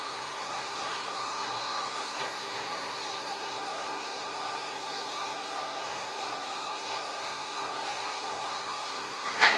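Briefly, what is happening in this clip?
Small electric fuel pump running steadily as it fills an RC jet's fuel tanks.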